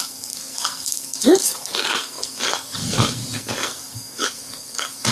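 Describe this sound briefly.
A person chewing food close to the microphone: quiet, irregular crunches and mouth clicks.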